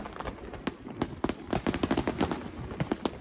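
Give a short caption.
Fireworks display.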